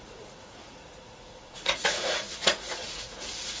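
Light plastic knocks and rustling as a white plastic soil scoop is set down on the table and a plastic container of seedlings is handled: quiet at first, then a few sharp clicks about two seconds in, with handling rustle after.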